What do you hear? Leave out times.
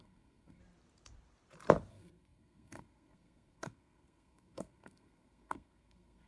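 Clear glitter slime with foam and slushy beads squished and kneaded by hand in a plastic tub.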